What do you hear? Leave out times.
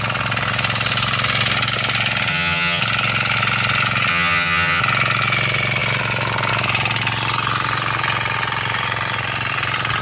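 Diesel engines of 6 hp power weeders running steadily under load as their rotary tines till the soil, the engine note wavering slightly as they work.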